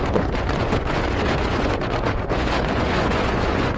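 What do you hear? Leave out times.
Wind rushing over the microphone of a phone carried on a motorbike riding at speed, a loud steady roar of noise with the bike's running noise mixed in. It fluctuates a little but never lets up.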